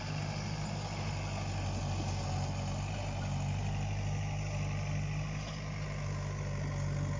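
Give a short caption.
Massey Ferguson tractor engine running steadily while pulling a digging implement through the soil.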